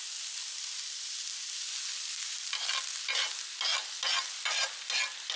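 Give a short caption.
Food sizzling on a Lodge cast-iron round griddle, first diced onion.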